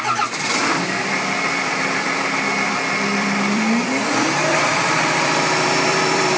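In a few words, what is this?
engine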